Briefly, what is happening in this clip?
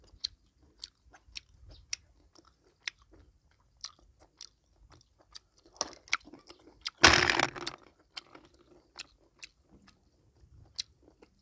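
Close-up eating of cooked small snails: chewing and mouth noises, with many light clicks of snail shells and a wooden toothpick.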